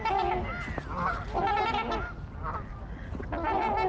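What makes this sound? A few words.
goose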